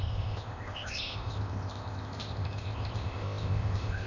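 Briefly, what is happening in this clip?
Outdoor ambience.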